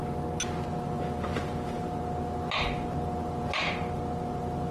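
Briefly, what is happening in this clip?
A series of sharp kitchen knocks and clinks from an avocado being halved and cut with a knife on a wooden cutting board, about five of them, each with a short ringing tail.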